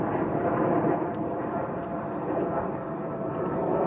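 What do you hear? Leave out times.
A Boeing 777-300ER's twin GE90-115B turbofans at takeoff power as the jet climbs out: a loud, steady rumble with a crackle and a faint hum running through it.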